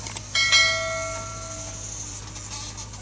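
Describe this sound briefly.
JCB backhoe loader's diesel engine running steadily, heard from inside the cab.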